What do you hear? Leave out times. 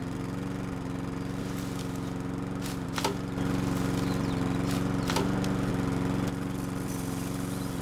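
Small electric motor driving a miniature wheat thresher's spiked drum through a belt and pulley.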